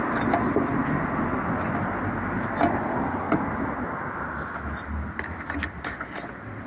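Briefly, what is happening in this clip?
A ruler prying and tapping in the gap of a car's latched fuel filler door: a few scattered sharp clicks.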